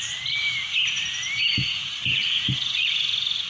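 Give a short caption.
A nature-ambience background track of birds chirping over a dense chirping bed.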